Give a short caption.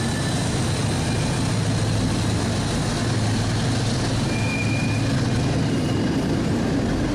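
A CP class 1400 diesel locomotive and its passenger coaches run past in a tunnel.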